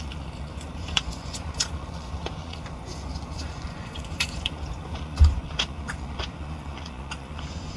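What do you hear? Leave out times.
Close-miked chewing and mouth sounds of a person eating fried chicken, with small wet clicks and smacks, over a low steady hum.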